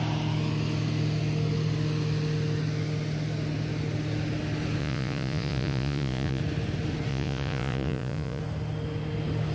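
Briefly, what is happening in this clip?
Motorcycle engine running at a steady cruising speed under wind noise.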